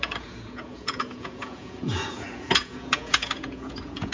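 Scattered sharp metallic clinks and knocks, about a dozen, from metal parts and tools being handled as a Miata's transmission is worked down and free from under the car.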